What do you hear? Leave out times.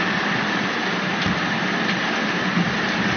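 Hail pelting down in a steady rushing noise, with scattered sharp ticks of hailstones striking close by.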